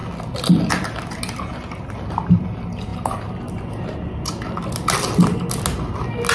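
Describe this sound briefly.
Crisp panipuri (golgappa) shells being cracked open and chewed in quick mouthfuls: a scatter of irregular sharp crunches and clicks.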